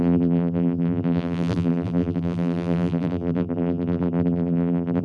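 Bass boat's motor humming steadily at a constant low pitch.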